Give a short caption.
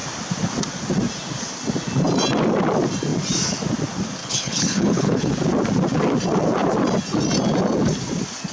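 Loud, irregular rustling and buffeting right at the microphone, coming in uneven surges: spruce branches brushing against the camera, with wind on the microphone.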